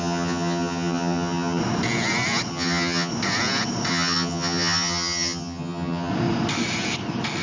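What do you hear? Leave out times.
Nail desk dust-vent fan running steadily.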